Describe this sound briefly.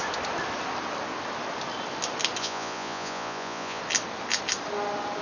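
Grey squirrel gnawing on fruit: sharp crunching clicks, irregular and in small clusters of two or three, over a steady background hiss.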